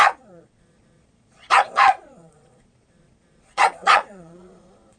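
Pug barking at its owner for its lunch, in quick pairs of barks about every two seconds, each bark trailing off in a falling tone.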